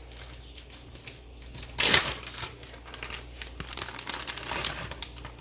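Plastic freezer bag crinkling and rustling as it is handled and opened to take out shredded chicken, with one louder crackle of the bag about two seconds in.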